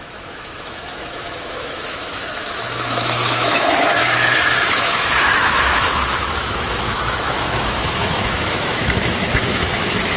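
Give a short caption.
Model trains rolling on metal track, a rushing rumble that swells and fades several times as the trains pass close by. A low electric hum comes and goes in short stretches.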